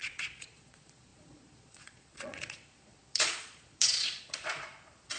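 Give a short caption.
Plastic contact lens case having its screw-on lids twisted open: a few small plastic clicks.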